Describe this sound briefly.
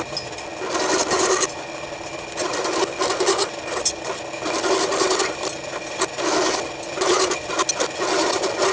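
A CO-Z step drill bit turning in a vertical milling machine's spindle, cutting into punched holes in a steel strip to open them out to 3/4 inch. The spindle hums steadily throughout. The cutting noise rises several times as each hole is drilled, with quieter gaps while the strip is moved to the next hole.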